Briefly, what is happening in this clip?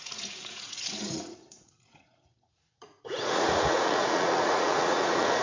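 A tap runs briefly as hands are rinsed.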